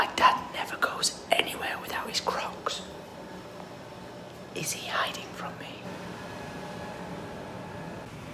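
A man whispering short phrases for about the first three seconds and again briefly around five seconds in, then quiet room tone with a faint steady hum.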